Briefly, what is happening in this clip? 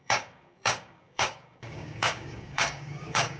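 Hammer striking a hole punch through a metal sheet.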